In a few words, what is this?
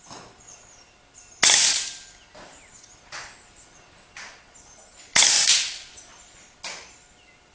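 air rifle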